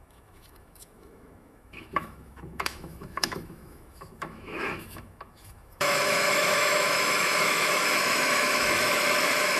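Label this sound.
electric drill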